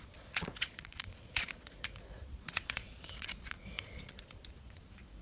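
Plastic pieces of a Calvin's Puzzle 3x3x5 cube clicking against each other and the core as it is reassembled by hand: a scattering of sharp, irregular clicks, the loudest about one and a half seconds in.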